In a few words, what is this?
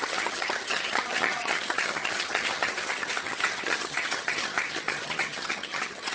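applause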